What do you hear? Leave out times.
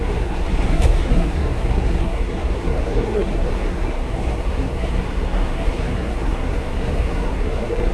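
Interior sound of an ADL Dart SLF single-deck bus under way: its diesel engine running steadily with a low rumble.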